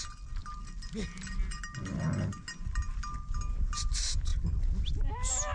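Flock of sheep on the move, with bells ringing in short clinks throughout and one sheep bleating near the end, over a steady rustle and rumble.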